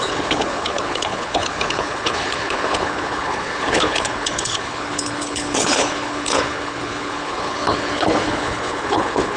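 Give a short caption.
Scattered sharp metallic clicks and knocks of hand tools and parts inside a Borg-Warner 1356 transfer case as the annulus gear's retaining spring is worked out and the gear freed.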